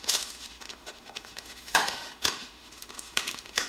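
Cardboard card-game box and its packaging being handled and opened by hand: a run of short crinkling, crackling rustles, the loudest about two seconds in.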